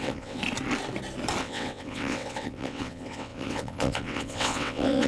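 Small clicks, knocks and rustling of toy pieces being handled, with one sharper knock about three and a half seconds in.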